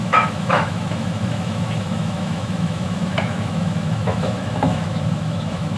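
Wooden spatula knocking against a carbon-steel wok and stirring stir-fry vegetables, over a steady low hum. A few sharp knocks, the loudest two close together about half a second in.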